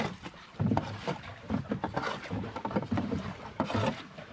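Pile of freshly caught mullet being scooped and shifted by hand in a boat's hold, with plastic buckets knocking against the hull in an irregular clatter of wet handling and knocks.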